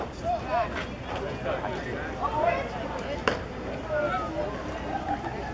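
A sharp smack at home plate a moment after the pitch is thrown, the loudest sound here, then a second, sharper click a few seconds later, over spectators' chatter.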